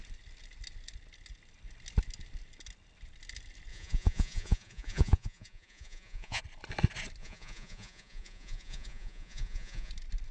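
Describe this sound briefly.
Downhill mountain bike rolling fast down a dirt trail: a steady rumble of wind and tyres on dirt.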